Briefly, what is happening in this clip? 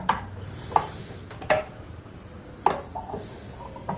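A 6 mm iron rod being bent in a vise with a pipe slipped over it as a lever: irregular metallic clinks and knocks.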